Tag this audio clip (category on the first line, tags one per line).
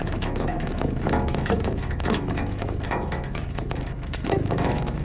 Soundscapes > Nature
electric
rain
longsample
raindrops
storm